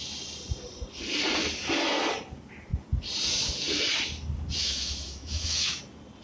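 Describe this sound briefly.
Chalk scraping on a blackboard as lines are drawn, in a string of short strokes with brief pauses between, and a couple of light knocks.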